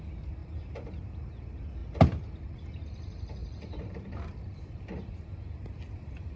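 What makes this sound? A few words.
knock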